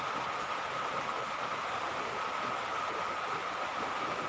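Steady background hiss with a thin, steady high whine running under it, and no distinct events.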